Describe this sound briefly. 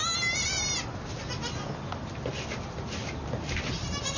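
Newborn lamb bleating.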